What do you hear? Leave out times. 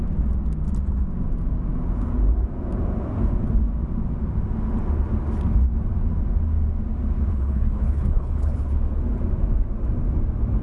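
Dodge Charger SRT's V8 engine heard from inside the cabin under hard track driving, a loud, steady low drone whose pitch falls and rises as the car slows for a corner and accelerates out again.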